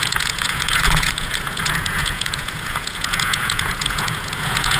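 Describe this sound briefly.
Skis running over snow: a crackling hiss dense with small clicks and scrapes, swelling and easing with the turns.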